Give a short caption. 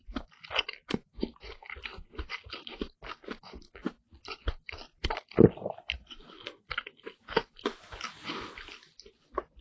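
Close-miked chewing of a deep-fried bread sandwich (Lunch Pack): the crisp fried crust crunches between the teeth amid steady wet mouth clicks, with several louder crunches scattered through.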